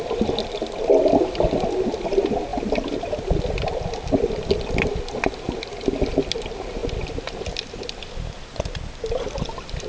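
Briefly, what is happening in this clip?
Underwater ambience picked up by a camera held below the surface while snorkelling: a muffled, churning water noise with low rumble and scattered sharp clicks.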